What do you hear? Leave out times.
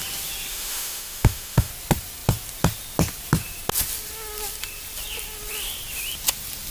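A quick run of about eight hard knocks.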